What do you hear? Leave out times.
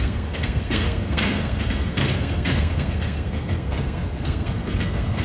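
Freight train rolling slowly past close by: a steady low rumble of the cars, with irregular clicks and clanks of the wheels over the rail joints.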